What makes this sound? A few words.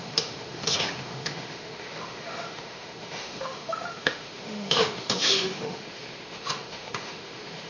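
stirring in wok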